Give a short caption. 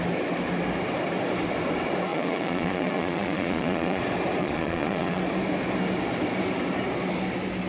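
A diesel-hauled freight train of tank wagons rolling steadily past.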